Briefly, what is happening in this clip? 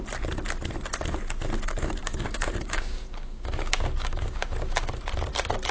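Continuous typing on a stock, unmodified HHKB Pro 2 keyboard with Topre 45 g electrocapacitive switches and blank PBT keycaps, on a desk mat: a dense, steady run of key strokes broken by a few brief pauses.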